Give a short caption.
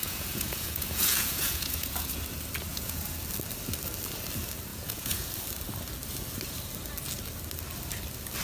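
Water boiling in a wide pan over an open wood fire: a faint, steady bubbling hiss with scattered small clicks and a few sharper knocks.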